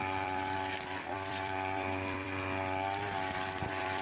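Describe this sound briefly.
Petrol two-stroke brush cutter running at high, steady speed, its 3 mm nylon line cutting grass and weeds. The engine pitch dips briefly several times under load.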